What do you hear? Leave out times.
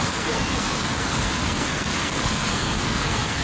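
Steady rushing noise of fast-flowing floodwater mixed with heavy rain.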